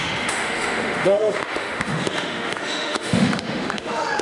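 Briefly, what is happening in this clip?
Table tennis balls clicking off paddles and tables in quick rallies, with indistinct voices and chatter in the background.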